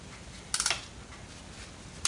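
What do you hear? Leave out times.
Ratchet with a 12 mm deep socket clicking in short, irregular runs while tightening the bottom bolt of a car's distributor, with single sharper clicks in between.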